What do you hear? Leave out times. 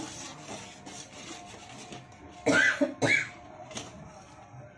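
Metal spatula scraping and knocking against an aluminium kadai as a thin tamarind sauce is stirred.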